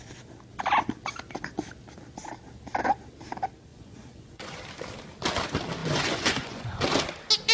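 Bulldog puppy making small whimpers and grunts, a few short ones scattered a second or so apart. About four and a half seconds in, a louder, rougher stretch of scuffling noise begins, with a quick warbling squeal near the end.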